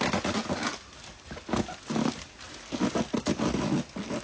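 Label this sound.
water splashing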